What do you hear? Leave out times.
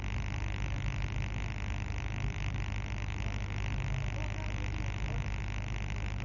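Steady low rumble and running noise of a TCDD regional passenger train, heard on board, holding an even level throughout.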